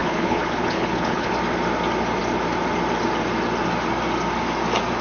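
Steady rush of circulating water and pump hum from a running reef aquarium's filtration system, even and unbroken, with one faint tick about four and a half seconds in.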